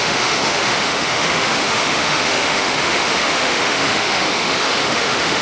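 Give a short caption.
Floodwater rushing down a street in a fast, churning torrent: a loud, steady wash of moving water with no letup.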